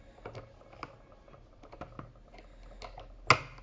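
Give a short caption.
Hard plastic toy fire truck and figures being handled: scattered clicks, taps and light scraping as figures are fitted onto the truck and its ladder basket.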